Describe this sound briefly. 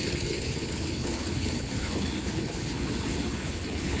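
Loaded coal cars rolling slowly past on the rails: a steady, dense rumble with the rattling clatter of steel wheels and car bodies.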